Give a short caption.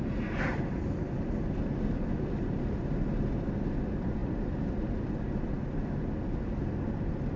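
Steady road and engine noise of a moving car, heard from inside the cabin.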